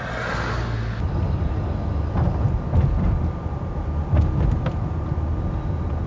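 Car engine and road rumble heard from inside the moving vehicle, getting stronger about a second in, with a few faint clicks.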